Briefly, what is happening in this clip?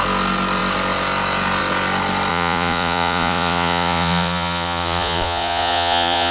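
Corded jigsaw cutting through the camper's side wall, trimming a luggage-door cut-out that was cut slightly too small.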